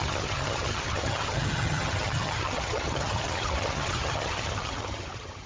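Shallow rocky mountain creek running over stones, a steady rush and burble of water, with a low thump about two seconds in.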